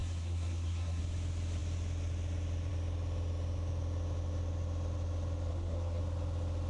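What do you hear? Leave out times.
Single-engine light aircraft's piston engine and propeller running steadily in flight, heard inside the cockpit: a loud, low, even hum with a few fixed tones above it.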